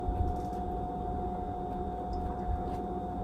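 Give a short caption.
Kitchen knife cutting soft omelet egg white on a wooden cutting board.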